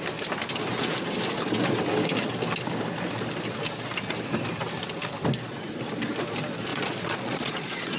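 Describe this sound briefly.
A 4x4 driving slowly along a rough, unsurfaced green lane: a steady low engine and tyre rumble with frequent sharp knocks and rattles from the body and suspension over the uneven ground.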